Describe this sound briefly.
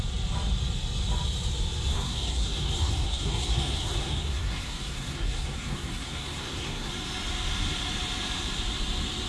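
Steam locomotive standing in steam, hissing steadily over a low rumble, with a regular faint ticking.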